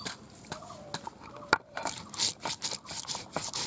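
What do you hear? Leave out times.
Mustard seeds being crushed on a stone grinding slab with a hand-held grinding stone (sil-nora).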